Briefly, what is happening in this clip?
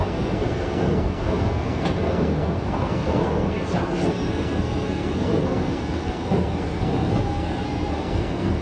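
Wengernalpbahn electric train running, heard from inside the carriage.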